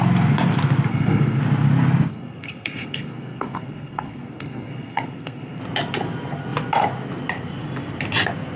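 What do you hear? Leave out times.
A metal spoon scraping and knocking against a stainless-steel mixer-grinder jar as thick ground spinach and moong dal paste is scooped out, in a string of sharp separate clicks and taps.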